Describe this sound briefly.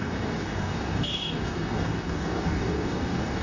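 Auto-rickshaw engine and road noise running steadily, heard from inside the rickshaw, in busy city traffic.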